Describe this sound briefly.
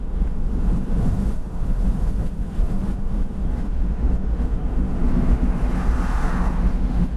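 Steady low road and engine rumble heard inside a moving car's cabin, unchanging throughout.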